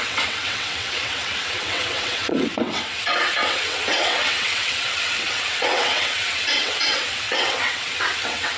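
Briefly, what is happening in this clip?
Chopped onions sizzling as they fry in hot mustard oil in a small pan.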